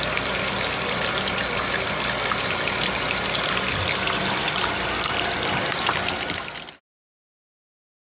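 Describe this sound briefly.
Water pouring steadily from the fill inlet of a Panda PAN56MGW2 portable washing machine into its tub onto wet laundry.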